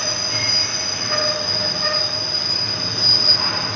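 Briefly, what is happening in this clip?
Steel wheels of autorack freight cars squealing against the rails as they roll around a tight curve: a steady, high-pitched squeal made of several held tones over the rolling noise of the train.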